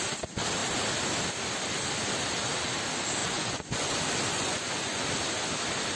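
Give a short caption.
1500 W fiber laser cutter cutting 5 mm stainless steel.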